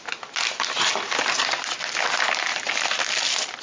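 Clear plastic zip bag and bubble wrap crinkling as a wireless charging pad is slid out of them. Dense crackling with many small clicks starts about half a second in and eases off near the end.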